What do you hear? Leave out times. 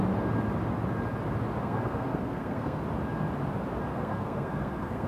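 GE ES44DC diesel locomotives rumbling as they approach at low speed, with a bell ringing at a steady pace.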